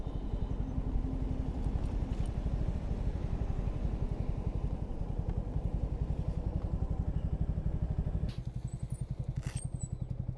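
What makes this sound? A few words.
motorcycle engine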